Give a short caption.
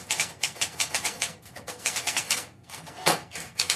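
Manual typewriter keys clacking in quick runs.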